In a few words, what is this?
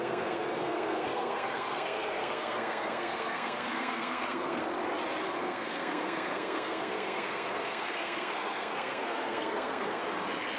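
race car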